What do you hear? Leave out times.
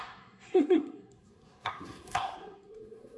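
Kitchen knife chopping vegetables on a cutting board.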